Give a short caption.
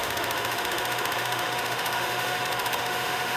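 A deep low drone.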